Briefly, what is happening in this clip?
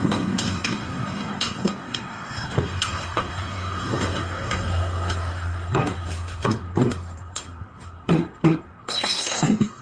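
Metal tyre lever clanking and scraping against a motorcycle's alloy wheel rim as the tyre bead is levered back on over a new tube.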